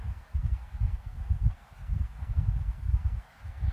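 Low, uneven background rumble with soft thumps and no speech.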